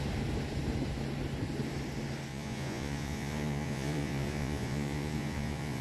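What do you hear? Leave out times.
Pressure washer running: a steady motor hum under the constant hiss of the water spray.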